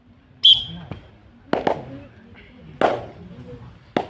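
A short high whistle blast about half a second in, then sharp smacks from players' hands: two close together just before two seconds and one at three seconds. Faint voices carry under them.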